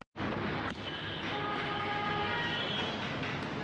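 A train running: a steady rumble with a few thin, level high tones over it through the middle. It follows a brief silent gap just after the start.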